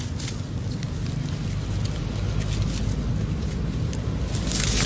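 Dry leaf litter rustling and crackling as macaques move and handle sticks, in scattered small crackles with a louder rustle near the end, over a steady low background rumble.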